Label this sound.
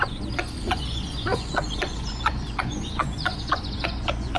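chicken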